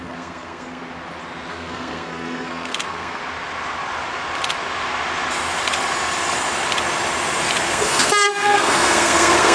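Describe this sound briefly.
Diesel freight locomotive approaching, its engine hum growing louder.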